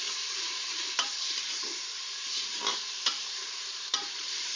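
Onions and garlic-ginger paste sizzling in hot ghee in a cooking pot while being stirred, with about four sharp knocks of the stirring utensil against the pot.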